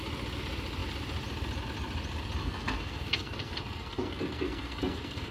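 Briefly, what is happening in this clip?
Tractor's diesel engine running steadily with a rapid low throb.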